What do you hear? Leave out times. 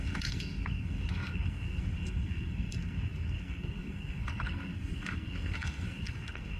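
Crickets chirring in a steady high trill, with a low rumble beneath and scattered short clicks and knocks from handling close by.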